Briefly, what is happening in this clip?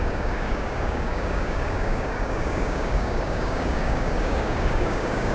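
Gulf surf washing in steadily on a sandy beach, mixed with wind rumbling on the microphone.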